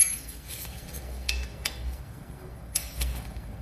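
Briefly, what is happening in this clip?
Steel Allen keys clicking and clinking against the timing belt idler and its bolts on a Ducati Desmodue engine, about a dozen sharp metallic clicks at uneven intervals, as the idler is levered to set belt tension and its bolts are snugged.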